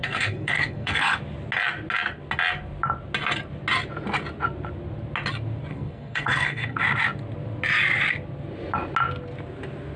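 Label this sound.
spatula on mortar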